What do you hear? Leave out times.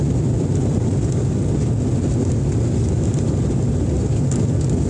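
Cabin noise of an Embraer 195 at takeoff thrust: its two GE CF34 turbofan engines make a steady, loud rumble as the airliner lifts off and climbs, heard from a window seat over the wing.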